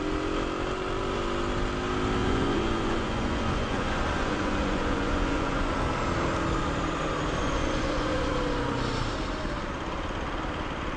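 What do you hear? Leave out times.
Aprilia RS 125's single-cylinder four-stroke engine pulling the bike along under way, with wind rush on the microphone. The engine note climbs as the bike accelerates.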